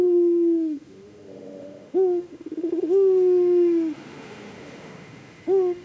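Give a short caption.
Puter pelung dove cooing.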